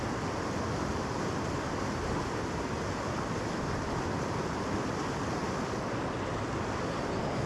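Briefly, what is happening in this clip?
A steady, loud rushing noise with no rhythm or pitch.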